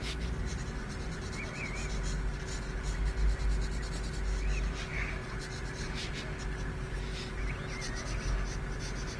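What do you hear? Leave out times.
Wooden graphite pencil scratching across paper in many short sketching strokes, over a steady low hum.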